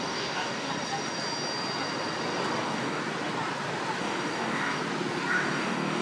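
Steady outdoor background noise, like a distant engine drone, with faint high steady tones that fade out early. A few short, faint chirps come about halfway through.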